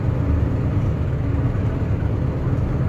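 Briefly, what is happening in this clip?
A bus's diesel engine and road noise heard from inside the cabin as it drives slowly along a street: a steady low rumble.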